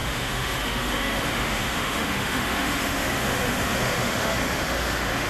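A motor vehicle's engine running steadily at idle, with a single brief thump about a quarter of half a second in.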